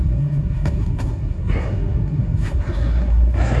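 A few faint footsteps on pavement over a low, steady hum.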